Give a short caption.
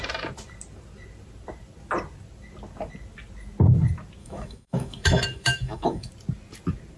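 Close-miked eating and tableware sounds: scattered clicks and clinks of a glass bottle and a spoon against a glass bowl, with soft chewing.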